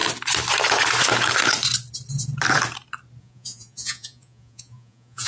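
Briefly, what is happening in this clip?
Cardboard phone box and plastic packaging being handled, rustling and crinkling in several bursts with short pauses between them.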